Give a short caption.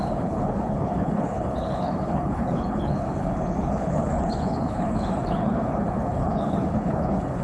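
Embraer Phenom 300's twin turbofans heard from afar as a steady low rumble while the jet rolls out and taxis after landing, with small birds chirping over it.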